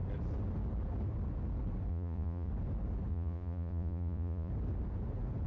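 Steady low rumble inside the cabin of a 2009 Honda CR-V cruising at highway speed: tyre, engine and wind noise, with no changes.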